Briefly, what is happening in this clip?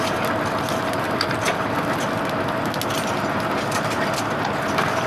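Burning dry grass crackling, with irregular sharp snaps and pops over a steady rushing noise and a faint steady hum.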